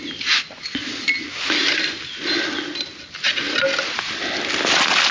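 A broken glass beer bottle fragment is handled and set back down on the forest floor: rustling of dry needles, leaves and a jacket sleeve, with a light glass clink about three and a half seconds in. A louder rustle through the leaf litter comes near the end.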